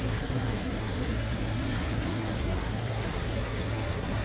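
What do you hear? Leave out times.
Motorcycle riding at road speed: wind rushing over the microphone, with the engine running steadily underneath.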